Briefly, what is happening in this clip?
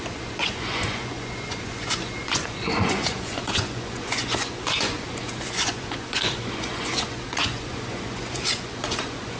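Pokémon trading cards slid one by one off a small stack by hand, with soft, irregular clicks and rustles of card stock.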